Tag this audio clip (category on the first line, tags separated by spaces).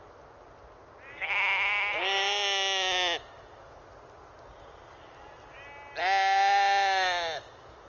Sound effects > Animals
field-recording skyline city park